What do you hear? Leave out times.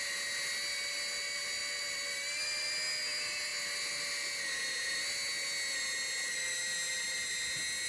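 Brushless motors and propellers of an FPV hexacopter whining steadily in flight.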